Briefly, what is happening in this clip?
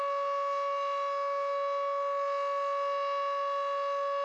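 Federal Signal Model 7 outdoor warning siren sounding its steady alert tone on a test, holding one unchanging pitch.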